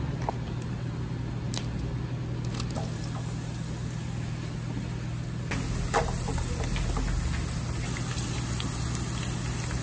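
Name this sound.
frying pan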